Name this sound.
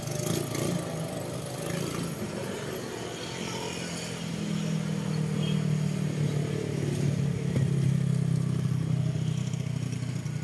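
vehicle engine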